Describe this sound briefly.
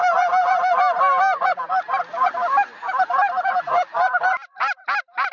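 A huge flock of snow geese calling overhead: a dense, continuous chorus of many overlapping high, short yelping calls.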